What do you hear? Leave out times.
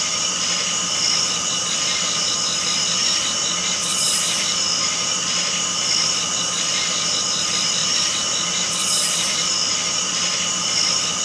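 A steady, unchanging hum made of several held tones over a hiss.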